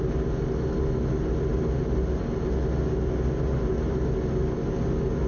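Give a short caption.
Bombardier Dash 8 Q400's Pratt & Whitney Canada PW150A turboprop engines and propellers running at taxi power as the aircraft taxis, a steady loud drone with a constant low hum of several tones.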